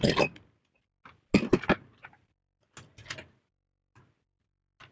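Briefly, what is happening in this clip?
Clear plastic bags crinkling and rustling as they are torn open and handled, with small plastic brick pieces rattling and clicking inside.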